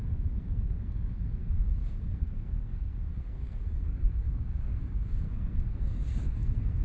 Taitung City, Taiwan - Sound of the waves
Sound of the waves Binaural recordings, Zoom H4n+ Soundman OKM II ( SoundMap2014016 -7)